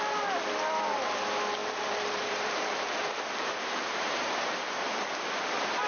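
Heavy rain pouring onto a parasol overhead and a flooded street, a steady hiss, with cars splashing through the standing water. A car horn sounds briefly near the end.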